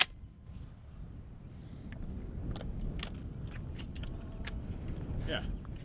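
A sharp metallic click as a .410 shell is pushed through the loading gate into the magazine tube of a Henry Axe lever-action shotgun. Several fainter clicks of the gun being handled follow over a low rumble.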